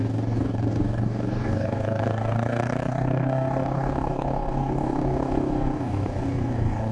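Kawasaki Ninja inline-four running through an SC-Project exhaust while riding slowly. The engine note rises gently and eases back, then drops suddenly about six seconds in.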